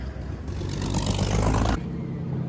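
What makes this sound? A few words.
car engine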